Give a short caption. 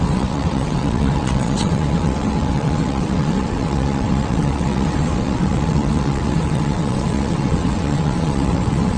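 Steady drone of running factory machinery.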